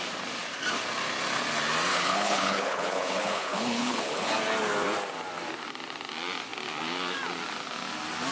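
Small mini dirt bike engines revving on a trail, their pitch rising and falling as the throttle opens and closes.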